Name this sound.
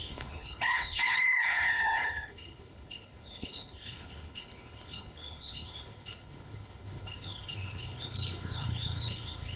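bird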